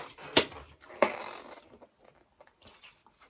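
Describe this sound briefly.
Close-up eating and handling noise at a meal table.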